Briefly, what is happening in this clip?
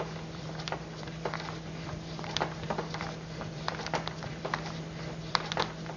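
Soft, irregular crinkling and rustling of a plastic two-part polyurethane pouch being drawn back and forth over a newspaper-covered table edge, mixing side A into side B. A faint steady hum lies underneath.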